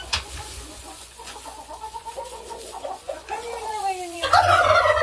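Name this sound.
chicken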